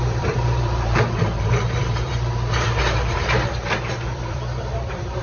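JCB backhoe loader's diesel engine running steadily while its rear bucket breaks up a concrete footpath, with scraping and knocks of broken slabs about half a second in and again around the middle.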